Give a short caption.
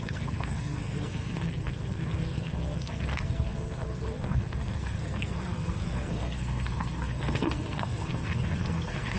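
Hands splashing and squelching in shallow muddy water while groping for fish, with a few sharper splashes.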